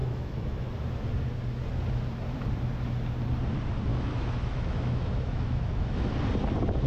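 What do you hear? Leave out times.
Wind buffeting the microphone over the rush of churning wake water as a towed inflatable sofa boat skims across the sea behind a speedboat.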